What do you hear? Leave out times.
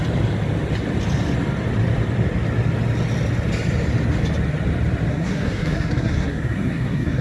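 PKP Cargo ET22 electric freight locomotive hauling a long train of hopper wagons out of the station. Wheels roll on the rails with a steady running noise that grows slowly louder as the wagons pass, with faint thin whines over it.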